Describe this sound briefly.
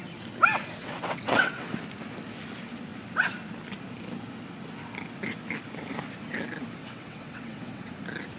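Two puppies play-fighting, giving short high-pitched yips and squeals.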